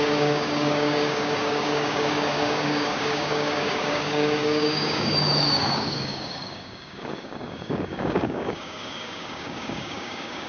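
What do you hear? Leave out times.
Carrier jet aircraft engines on a flight deck.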